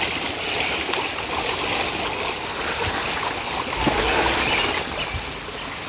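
Shallow rocky creek flowing: a steady, faint rush of water over stones, with a few soft low thumps about four seconds in.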